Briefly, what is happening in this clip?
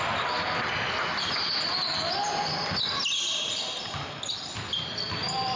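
Live basketball game in a large gym: sneakers squeaking on the hardwood floor, the ball bouncing, and indistinct shouts and chatter from players and spectators.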